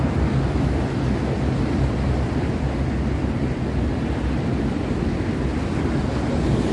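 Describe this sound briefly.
Sea surf breaking and washing over concrete breakwater blocks: a steady rush of waves.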